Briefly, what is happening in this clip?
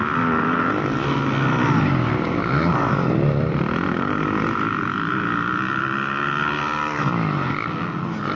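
Motocross dirt bikes revving around the track, several engines overlapping, their pitch rising and falling again and again as the riders accelerate and back off.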